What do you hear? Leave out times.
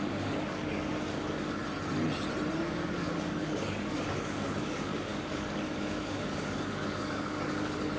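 Motorboat with outboard engines running under way: a steady engine drone over a continuous rush of water and wind.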